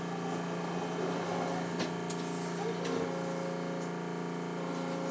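Steady electrical hum of several even tones inside a car of Osaka's driverless New Tram people mover, with a couple of light clicks about two seconds in.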